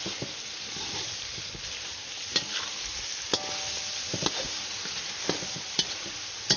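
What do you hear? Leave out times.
Food sizzling in a pan over a fire, with a utensil stirring and scraping against the pan in frequent clicks and scrapes.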